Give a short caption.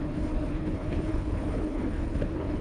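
A steady low mechanical hum and rumble with a constant drone.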